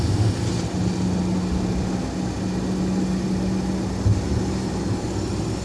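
Inside a moving tram: the low rumble of the car running on its rails, with a steady low hum that breaks off briefly a little past two seconds and fades near the end, and a single knock about four seconds in.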